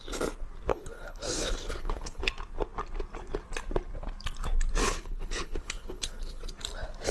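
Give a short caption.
Close-miked slurping of noodles from a bowl of soup, with chewing in between: a run of short wet mouth sounds and several longer slurps.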